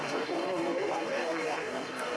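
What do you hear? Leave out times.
Spectators at a football match chattering and calling out, many voices overlapping.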